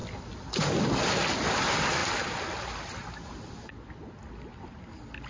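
A sudden loud splash into pool water about half a second in, then water churning and settling, fading over the next few seconds.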